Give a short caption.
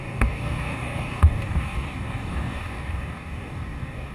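Motorbike engine running at low parking-lot speed under a steady rush of wind and road noise.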